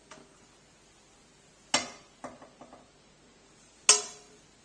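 Kitchen tongs knocking against a nonstick frying pan while lifting chicken slices out: a sharp clink about two seconds in, followed by a few lighter taps, and another sharp clink about four seconds in.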